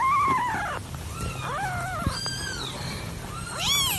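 Kitten mewing: about four short, thin calls that each rise and fall in pitch, the first and last the loudest.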